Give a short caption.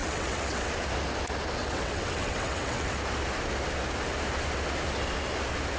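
Water pouring over a low dam spillway, a steady rushing.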